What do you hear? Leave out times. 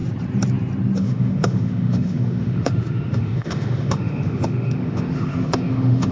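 Small hand hoe chopping and scraping into a bank of packed clay soil: irregular sharp knocks and scrapes of the blade, with loose earth crumbling away.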